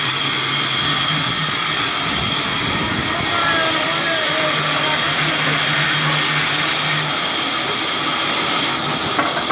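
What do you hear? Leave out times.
Large belt-driven sawmill band saw running steadily and cutting through a wooden slab: a dense, even rush of noise with a constant high whine.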